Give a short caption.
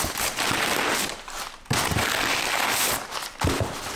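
A tall cardboard shipping box being opened and shaken out, with brown kraft packing paper rustling and crinkling and the box knocking and thumping.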